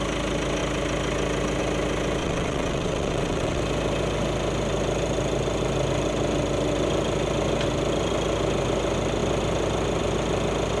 Sound effects > Vehicles
2022 Peugeot 3008 1.5L BlueHDi diesel engine starts, idles, revs to about ~3000 RPM and shuts off. Recorded from my phone with the Dolby On app, front of vehicle near hood (hood closed, Dolby enhancement turned off in this recording because it made the audio sound weird.) #0:15 - small rev (~1500 RPM) #0:17 - big rev (~3000 RPM) #0:20 - mid rev (~2000 RPM)